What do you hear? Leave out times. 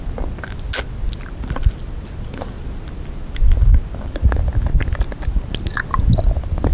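Mouth sounds of eating a hard-candy lollipop right at a microphone: scattered wet clicks, lip smacks and sucking.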